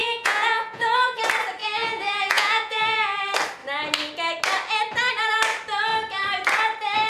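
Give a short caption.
A young woman singing Japanese pop lyrics a cappella over a steady clapped beat.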